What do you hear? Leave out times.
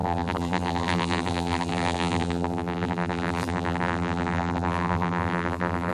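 Road traffic: a steady low rumble of vehicles.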